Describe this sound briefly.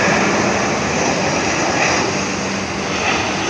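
Twin-engine jet airliner flying low overhead on approach with its landing gear down.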